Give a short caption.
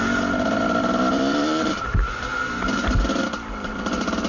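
Dirt bike engine running under throttle on a trail ride.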